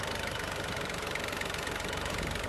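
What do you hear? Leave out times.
Diesel engine of an Al-Ghazi New Holland farm tractor running steadily under load as it drags a rear implement through the soil with its front wheels reared off the ground.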